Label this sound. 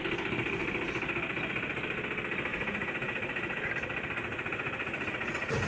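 toy motor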